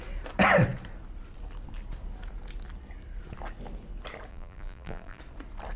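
A person clears their throat with a short loud cough about half a second in. It is followed by soft chewing and scattered small clicks of hand-eating from a metal platter.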